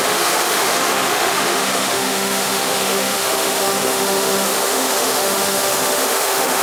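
Ocean surf: waves breaking and washing up a beach as a steady rushing noise that swells a little near the end. Faint held low tones run underneath.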